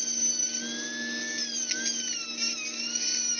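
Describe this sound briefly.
Handheld rotary tool running at high speed with a small bit working rust off the steel head of a cross-pein hammer, a high whine whose pitch sags and recovers as the bit is pressed into the metal.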